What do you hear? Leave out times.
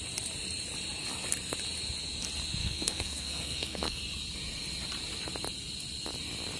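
Dusk chorus of insects: a steady, high-pitched shrill made of several constant tones. Scattered sharp clicks and snaps run through it.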